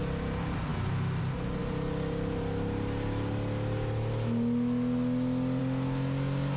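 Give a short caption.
Car engine driven hard on a race track, its note climbing as it revs up under acceleration and settling between pulls, over a steady rush of wind and road noise.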